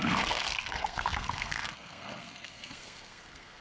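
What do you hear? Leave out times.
Shallow surf washing over a camera sitting in the water's edge: four surges of sloshing, gurgling water as waves cover the microphone.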